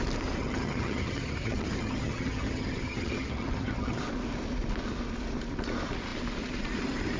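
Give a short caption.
Wind buffeting the microphone over a steady low rumble, with scattered light clicks and rattles.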